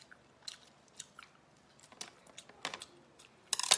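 Close-miked sounds of eating and handling a sea snail: scattered small wet clicks and mouth noises, then a louder, dense crackling squelch a little before the end as the snail meat is pulled apart.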